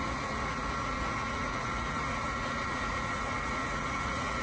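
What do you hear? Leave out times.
Handheld hair dryer blowing on a styled wig: a steady rush of air with a whine from its motor.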